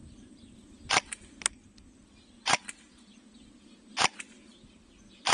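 G&D DTW electric airsoft rifle firing single shots: four sharp snaps about one and a half seconds apart, with a fainter click shortly after the first.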